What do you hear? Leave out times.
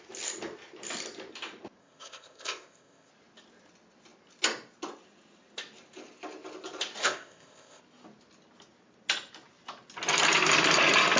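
Hand tools and metal parts being worked on under a car while its rusty exhaust hanger bolts are undone and the exhaust is lowered: scattered ratchet and spanner clicks and metal knocks.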